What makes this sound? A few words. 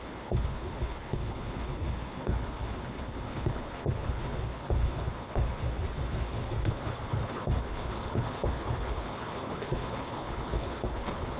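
oil pastel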